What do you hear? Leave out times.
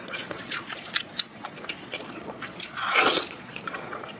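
Close-up biting and chewing of red-braised pig's foot: many short clicks and smacks of the mouth on the meat and skin, in irregular clusters with brief pauses between them.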